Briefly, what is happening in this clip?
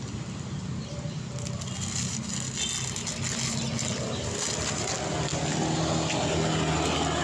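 Cat crunching dry kibble, a run of small crisp clicks.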